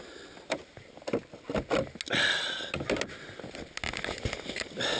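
Scattered clicks, knocks and rustling of hands rummaging at a snowmobile's plastic side-panel storage cubby, with a short squeak about halfway through.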